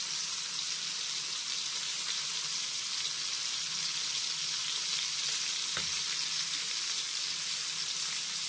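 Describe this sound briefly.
Sardines and sliced onion sizzling steadily in hot oil on a dosa griddle.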